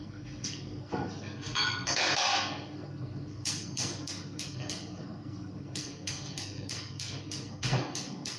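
A loud clatter about one and a half seconds in, then a quick, regular series of sharp knocks on a hard surface, about four a second, with one short break.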